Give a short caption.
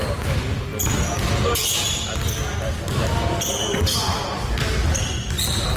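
Basketballs bouncing over and over on a hardwood gym floor, with short sneaker squeaks and indistinct voices, all echoing in a large gym.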